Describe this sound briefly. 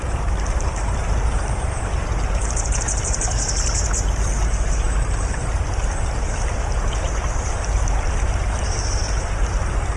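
Shallow tidal creek trickling over gravel, an even hiss over a steady low rumble.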